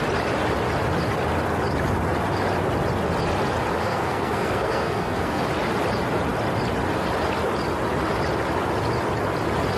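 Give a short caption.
Steady rushing water noise.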